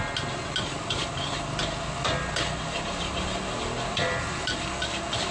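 Metal spatula knocking and scraping against an iron wok during stir-frying: about a dozen sharp clanks at uneven intervals, a few ringing briefly.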